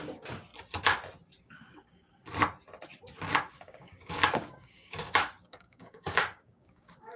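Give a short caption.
Kitchen knife slicing through an onion and striking a plastic cutting board.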